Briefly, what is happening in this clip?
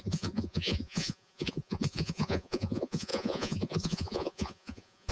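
Computer keyboard typing.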